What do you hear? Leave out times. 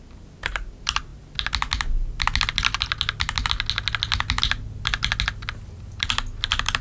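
Mechanical keyboard with Gateron Oil King v2 linear switches, typed on in quick bursts of keystrokes with short pauses between them.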